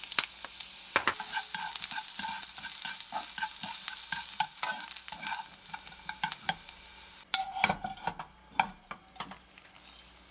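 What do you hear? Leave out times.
Julienned carrots and minced garlic stir-frying in oil in a nonstick frying pan: sizzling, with a wooden utensil clicking and scraping against the pan.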